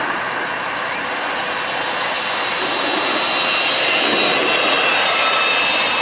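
Cordless drill motor in first gear driving an electric longboard through a bike chain, a steady whine with several high tones over the rumble of wheels on asphalt, growing louder and peaking about four and a half seconds in as the board rolls past, then easing off.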